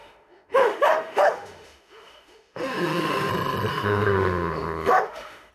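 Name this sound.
dog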